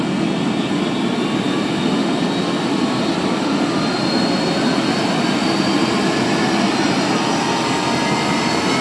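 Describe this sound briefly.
Boeing 737-200's Pratt & Whitney JT8D jet engines spooling up during start.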